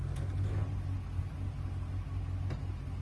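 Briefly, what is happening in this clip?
Ram 1500 pickup truck's engine idling, a steady low hum, with a few light clicks.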